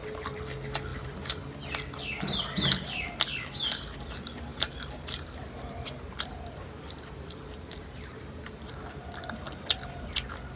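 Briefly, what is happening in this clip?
Close-up chewing of rice and fish eaten by hand, with frequent wet mouth clicks and lip smacks at an irregular pace, over a low steady hum.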